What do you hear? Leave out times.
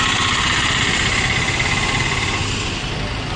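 Busy street traffic with motorcycles running.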